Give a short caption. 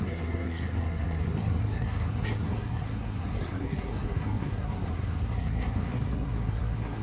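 Diesel engine of a Hitachi ZX130 amphibious excavator running steadily as the machine moves slowly on its pontoon tracks, with a few faint clicks.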